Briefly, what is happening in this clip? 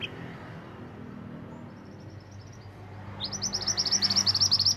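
Caged male minivet (mantenan) singing.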